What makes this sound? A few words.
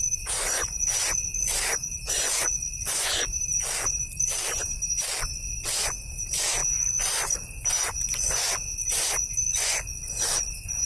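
owl chick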